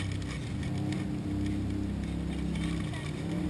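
Low drone of distant engines, with its pitch shifting now and then.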